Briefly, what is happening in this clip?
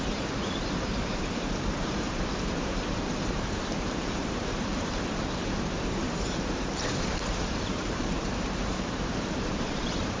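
River water rushing steadily through a rocky channel, a constant even rush, with a few brief faint swishes over it.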